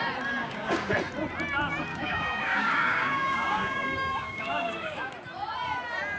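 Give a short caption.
Many young children's high-pitched voices chattering and calling out over one another.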